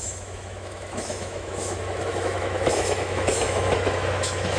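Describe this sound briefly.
A JNR Class DE10 diesel-hydraulic locomotive passes with a steady low engine hum. Its train of 12-series passenger coaches follows.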